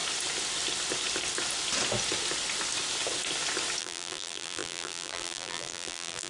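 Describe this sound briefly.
Breaded zucchini slices frying in hot oil in a stainless steel pan: a steady sizzle with scattered crackles and an occasional sharper pop.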